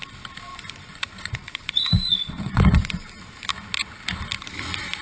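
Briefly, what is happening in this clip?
Honda motorcycle riding in the rain: a low engine and road rumble with many raindrops ticking against the camera.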